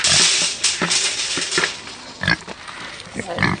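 Dry feed poured from a plastic bucket into a wire crate, a rattling hiss lasting about two seconds, followed by a few short grunts from a boar.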